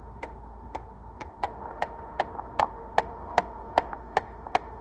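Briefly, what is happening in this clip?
Steel tent peg being hammered into gravel ground.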